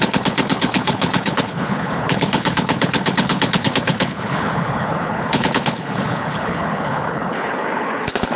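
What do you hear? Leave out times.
Automatic fire from belt-fed machine guns.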